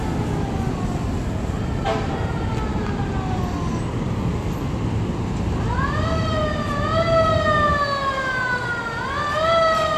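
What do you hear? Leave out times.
Fire engine siren sliding down in pitch.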